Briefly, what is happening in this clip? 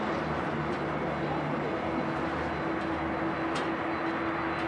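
Jet aircraft engines running.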